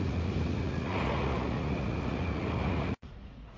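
Moscow metro train running: a steady, loud rumble with a low hum and a faint high whine. It cuts off abruptly about two and a half seconds in, leaving a quieter rumble.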